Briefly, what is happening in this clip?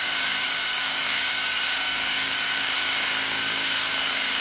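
DeWalt DCF890 3/8-inch cordless impact wrench, converted to a 1/4-inch hex anvil, hammering steadily and rapidly as it drives a lag screw into a wooden stump. The impacting keeps an even pitch and level throughout.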